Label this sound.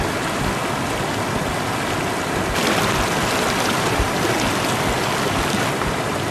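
stream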